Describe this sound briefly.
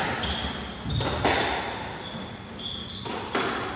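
A squash rally.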